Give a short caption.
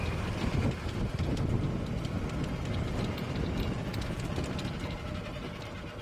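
A golf cart moving across a fairway, its motor running and the cart rumbling over the grass, with wind on the microphone.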